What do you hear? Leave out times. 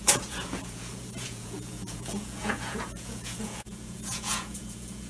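A knife chops on a cutting board.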